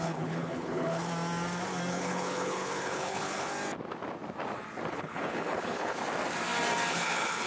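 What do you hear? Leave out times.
Honda EK4 Civic SiR's 1.6-litre VTEC four-cylinder engine revving hard under acceleration on track, its pitch climbing steadily.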